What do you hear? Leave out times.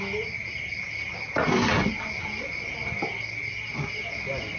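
Kitchen knife chopping raw pork belly on a wooden chopping block.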